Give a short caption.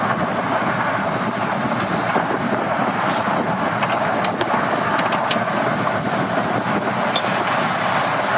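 Steady wind rushing over the microphone, with the road noise of the moving bus and the traffic around it. It is heard from the upper deck of a double-decker bus at speed, loud and unbroken, with a few faint ticks.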